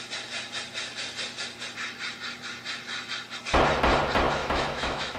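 Railway carriage rolling along, its wheels clattering rhythmically over the rail joints at several beats a second. About three and a half seconds in it becomes a louder rumble.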